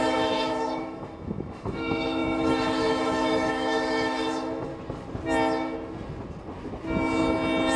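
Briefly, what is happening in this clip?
Moving diesel locomotive heard from its running board: a steady rumble of engine and wheels on the rails.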